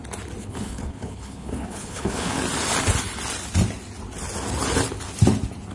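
Metal zipper on a leather handbag's inner compartment being slid open, with rasping and handling rustles of the bag and its tissue-paper stuffing, and a few light knocks.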